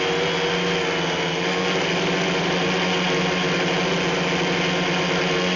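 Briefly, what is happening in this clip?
Quadcopter's brushless motors and propellers humming steadily in flight, the pitch wavering slightly with throttle.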